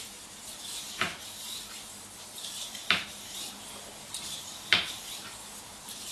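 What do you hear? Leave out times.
Steel blade of a Global kitchen knife being stroked by hand along a sharpening stone.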